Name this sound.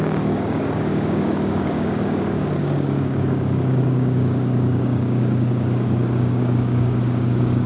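aircraft engine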